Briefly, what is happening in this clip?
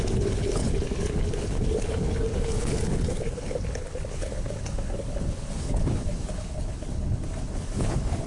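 Hot water poured from a kettle into a bottle.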